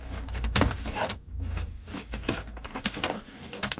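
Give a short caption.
Irregular clicks, taps and rustling of hands handling car wiring and plastic connectors.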